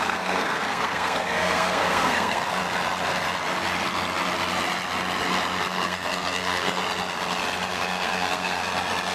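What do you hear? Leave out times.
Two tractors' diesel engines running hard under full load as they pull against each other in a tug-of-war, a loud, steady, unbroken drone.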